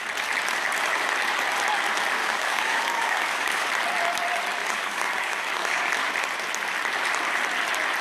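Audience applauding. It breaks out abruptly and stays full and steady, with a few voices calling out partway through.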